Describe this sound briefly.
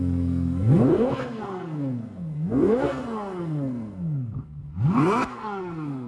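Chevrolet Corvette Z06's naturally aspirated flat-plane-crank V8 idling.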